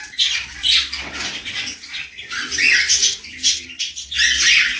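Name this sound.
budgerigar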